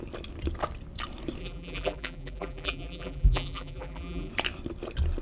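A person eating noodles in Alfredo sauce, slurping a forkful in and then chewing, with many short wet mouth clicks. The loudest thump comes about three and a half seconds in.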